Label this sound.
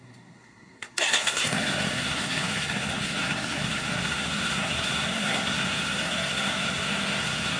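motorcycle engine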